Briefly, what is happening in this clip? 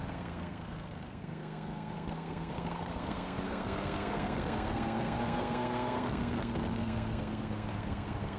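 Vintage oval-track race car's engine at racing speed, recorded on board: its pitch climbs on each straight and drops as the driver lifts for the turns, four climbs in all.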